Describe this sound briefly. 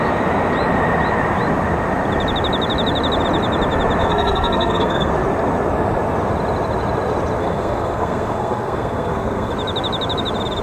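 Jet airliner landing: a broad rush of jet noise from the rollout, with an engine whine that slowly falls.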